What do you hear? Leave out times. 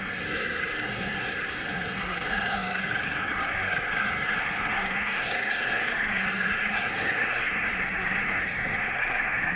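Single-screw snack pellet extruder running: a steady mechanical whirr over a low hum that comes and goes.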